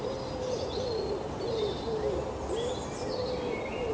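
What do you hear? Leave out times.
Garden birds calling.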